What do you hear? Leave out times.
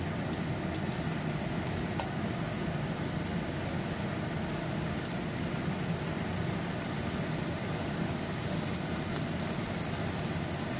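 Okra stir-frying in a nonstick wok over a gas burner: a steady low rush with light sizzling, and the spatula scraping and tapping against the wok a few times.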